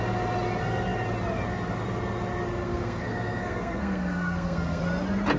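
Caterpillar 990 wheel loader's diesel engine running under load as the bucket is raised, its pitch sagging about two-thirds of the way through and then picking up again, with one sharp knock near the end.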